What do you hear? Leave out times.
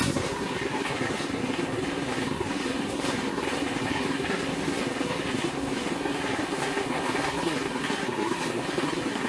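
Express passenger train running along the track, heard at an open coach door.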